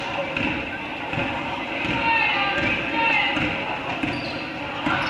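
Basketball dribbled on a hardwood gym floor, faint bounces under distant voices and calls in the gym.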